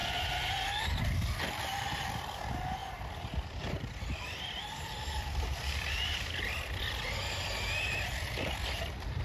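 Electric RC short-course truck's brushless motor and drivetrain whining, the pitch rising and falling with the throttle, with a thump about a second in.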